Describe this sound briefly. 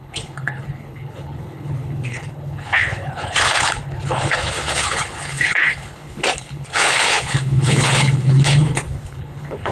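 A metal spoon clinking and knocking against a ceramic bowl while stirring egg into noodles, with stretches of plastic packaging crinkling.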